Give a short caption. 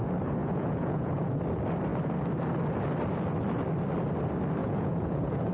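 Motorcycle running at a steady cruising speed, its engine drone mixed with wind rush on the microphone.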